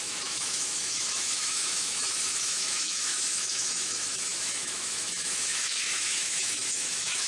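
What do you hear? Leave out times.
Beef rump roast searing in a hot pan, sizzling steadily as its outside browns.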